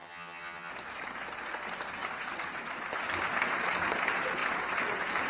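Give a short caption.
Large crowd applauding.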